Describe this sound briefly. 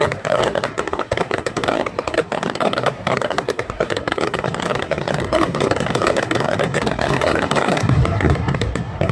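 Aerial fireworks shells bursting in rapid succession, a dense, continuous run of bangs and crackling with no gaps.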